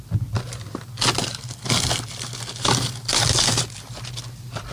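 Plastic trading-card packaging crinkling and tearing in short, faint bursts as it is opened, the longest about three and a half seconds in.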